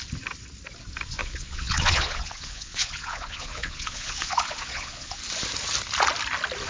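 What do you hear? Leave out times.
Shallow muddy water splashing and sloshing in irregular bursts as a woven bamboo basket is pushed and scooped through it and legs wade in it.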